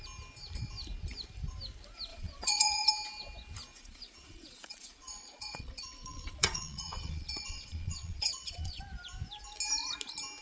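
Bells on a grazing flock clinking and ringing, with short high chirps repeating over them and an uneven low rumble.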